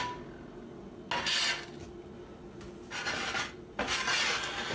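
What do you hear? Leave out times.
Frying pan and plastic spatula knocking against a ceramic plate while a pan-fried puffball slice is slid onto it.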